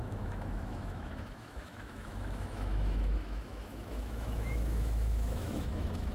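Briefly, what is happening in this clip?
Road traffic and the low engine rumble of a Volgabus-6271.G2 articulated city bus, running on compressed natural gas with a Yuchai YC6L280N-52 engine, as it draws up to the stop.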